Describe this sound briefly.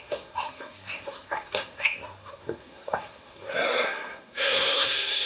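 Close-miked eating sounds: dense, irregular wet chewing, smacking and small crunches as a man eats spicy chicken feet and grilled shishamo.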